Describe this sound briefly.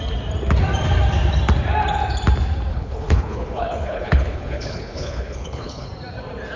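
Basketball game play in a large, echoing sports hall: the ball bouncing on the wooden court with sharp knocks here and there, short high squeaks of sneakers, and players' voices calling out.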